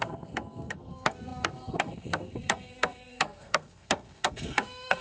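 Rawhide frame hand drum beaten with a stick in a steady beat, about three strokes a second. Women's voices sing held notes over it, wavering more near the end.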